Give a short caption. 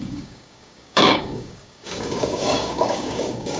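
A hand stirring a dry flour mix in a plastic bowl.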